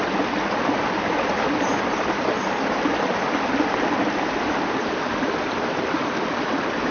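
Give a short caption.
A forest stream running steadily, a constant rush of water.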